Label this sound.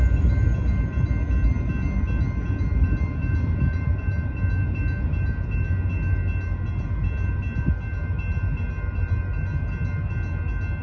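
freight train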